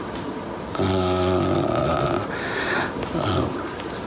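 A man's long, steady hesitation sound "uhh", held about a second and a half, then a shorter, fainter "uh" near the end.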